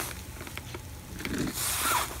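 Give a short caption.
Soft rustling and brushing of a play-yard mat as a baby crawls and shifts on it, in several short swishes.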